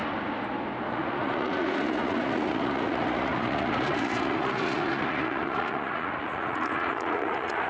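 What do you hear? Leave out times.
Sukhoi T-50 (PAK FA) fighter's twin AL-41F1 turbofan engines, a loud steady rush of jet noise during an aerobatic display.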